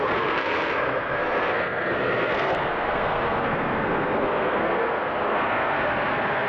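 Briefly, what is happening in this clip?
Small experimental rocket's engine firing under thrust as the rocket descends toward a landing: a loud, steady rushing noise.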